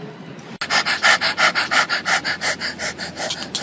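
A dog panting rapidly close to the microphone, about six breaths a second, starting about a second in.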